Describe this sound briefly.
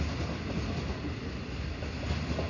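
Freight train of loaded ballast wagons rolling past below: a steady low rumble with scattered wheel clacks.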